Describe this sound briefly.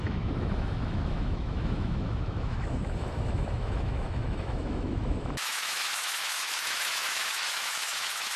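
Wind buffeting the microphone of a hang glider in flight, a steady low rumble.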